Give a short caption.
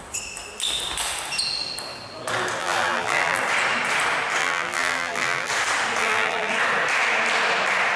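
Table tennis rally: quick sharp clicks of the ball off bats and table.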